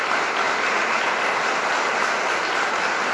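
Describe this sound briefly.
Audience applauding steadily.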